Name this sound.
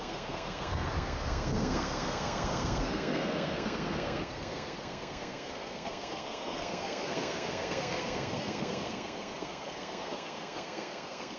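waves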